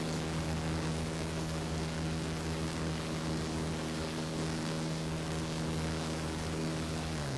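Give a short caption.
Easy Glider Pro RC glider's electric motor and propeller running at full power during a climb, a loud steady hum picked up by the onboard camera.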